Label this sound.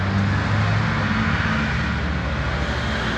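traffic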